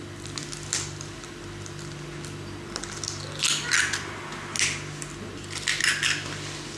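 Eggs cracked against the rim of a bowl and broken open: several short, sharp cracks of eggshell, one about half a second in and a cluster of cracks and crunches from about halfway through.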